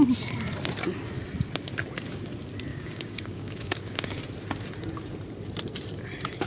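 Small open wood fire crackling, with irregular sharp snaps and clicks as dry sticks and firewood are handled and laid around it.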